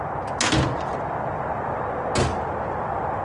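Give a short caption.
Several short, sharp knocks or clacks.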